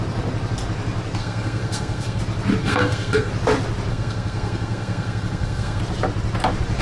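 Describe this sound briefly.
Steady low machine hum, with a few sharp knocks and clatters of a cooked pig's head being handled on a steel tray.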